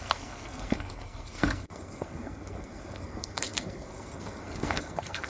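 Wooden spoon stirring chunky tortellini soup in a stainless steel pot: faint wet squelches with scattered light taps, the loudest about one and a half seconds in.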